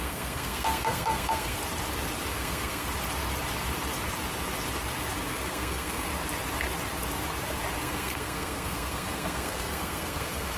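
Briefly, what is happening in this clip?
Mixed vegetables sizzling steadily as they fry in a skillet.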